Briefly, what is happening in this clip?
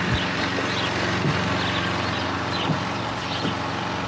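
Sports car engine idling steadily, with a few faint knocks and clicks over the top.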